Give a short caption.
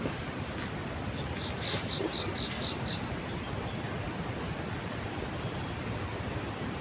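Insects chirping faintly.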